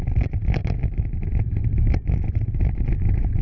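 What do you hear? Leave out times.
Wind rumbling on the microphone over the rattle and crunch of a bicycle rolling fast along a track while pulled by dogs, with many small knocks and bumps.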